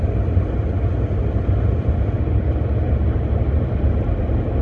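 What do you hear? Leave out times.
Steady low road and engine rumble heard from inside a moving car.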